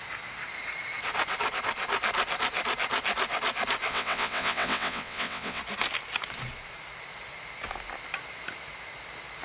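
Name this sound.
hand saw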